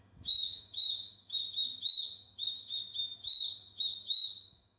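A small toy whistle blown in a quick run of about eleven short, high toots, all at the same pitch. The toots stop a little before the end.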